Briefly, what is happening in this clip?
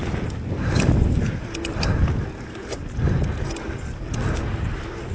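Giant Reign mountain bike rolling down a dirt trail: tyres rumbling over the ground with frequent rattles and clicks from the bike. Its chain has just come off the chainring.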